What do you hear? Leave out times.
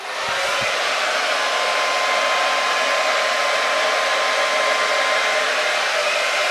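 Handheld hair dryer blowing poured acrylic paint outward across a canvas in a Dutch pour.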